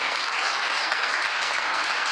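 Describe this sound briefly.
Applause.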